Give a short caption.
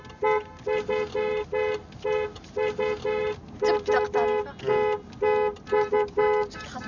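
Car horns honking over and over in quick rhythmic groups of short two-note toots, as a wedding car procession does through the streets.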